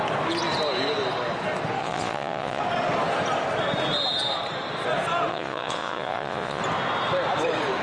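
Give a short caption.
Hubbub of a large hall during volleyball play: many overlapping voices, volleyballs bouncing and being hit, and brief high squeaks of sneakers on the court now and then.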